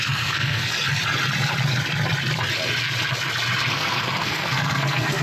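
Water from a garden hose splashing steadily into a flooded drain inspection chamber packed with toilet paper, soaking the blockage to break it up, with a steady low hum underneath.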